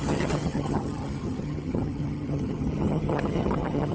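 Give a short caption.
Wind rushing past the open window of a moving bus, buffeting the microphone in uneven gusts, over the steady rumble of the bus running along the road.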